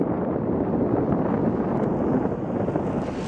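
Wind buffeting the microphone over road traffic noise. Near the end a brighter rushing sound builds, like a vehicle passing close.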